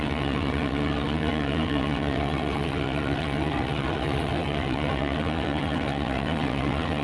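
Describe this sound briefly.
An engine running steadily at an even speed, a constant low drone with no change in pitch or level.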